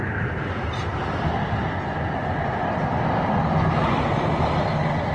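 Freight train of autorack cars rolling past: a steady rumble of wheels on rail, swelling slightly around the middle.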